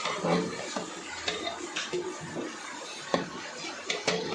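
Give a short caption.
Long metal ladle stirring a large aluminium pot of steaming gravy, with scattered clinks and scrapes against the pot over a steady hiss.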